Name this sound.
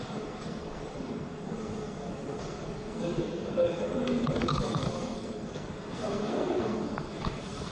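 voices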